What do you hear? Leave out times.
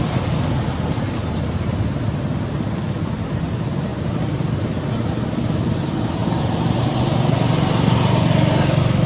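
Steady road-traffic noise from passing motorbikes and cars.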